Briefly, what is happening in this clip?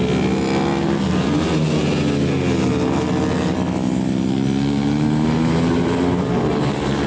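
Several four-stroke geared racing motorcycles at full throttle. Their engines rev up and drop back over and over as the riders shift gears and brake for corners, with more than one engine pitch heard at once.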